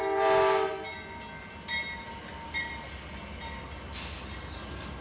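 Amtrak diesel locomotive sounding its horn in a short blast as it approaches, then the passenger train rolling past with a steady low rumble and two sharp metallic rings.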